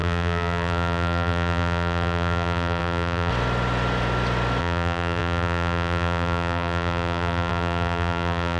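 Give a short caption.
Shifeng SF-244C mini tractor's diesel engine running steadily while pulling a row cultivator through the soil.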